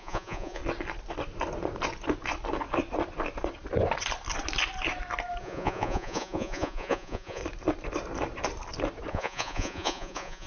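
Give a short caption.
Close-miked chewing with a mouthful of food, full of irregular crunching clicks.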